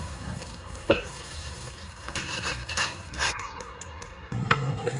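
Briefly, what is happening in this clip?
A ladle scooping and stirring cooked sago pearls in a stainless steel mesh strainer over a pot. It scrapes and rattles against the mesh, with three sharp knocks spread through, over a low steady hum.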